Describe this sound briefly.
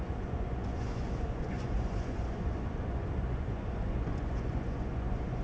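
Steady wind rumble on the microphone over a constant ship's machinery hum with a faint steady tone, on an open deck.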